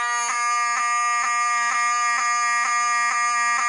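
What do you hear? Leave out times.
Ellenco 45S-HSD-24 fire alarm horn strobe, a rebranded Wheelock 7002T, sounding its horn loudly and continuously after a manual pull station is pulled.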